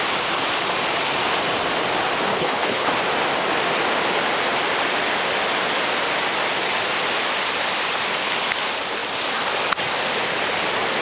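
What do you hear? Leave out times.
Shallow surf washing in at the shoreline: a steady rushing hiss of small broken waves and foam.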